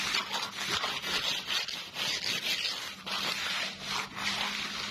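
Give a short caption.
Hand float and small trowel scraping and rubbing across wet, freshly poured concrete in repeated strokes with short pauses, as the floor surface is smoothed and levelled.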